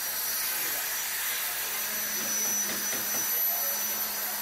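Loud, steady rushing drone of running workshop machinery, with a low hum and a thin high whine in it.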